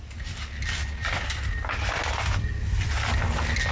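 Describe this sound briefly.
Large paper pages of a thick photocopied artist's book being turned by hand: a series of about five dry paper rustles and flaps.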